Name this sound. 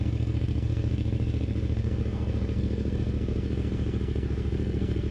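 motorcycle engine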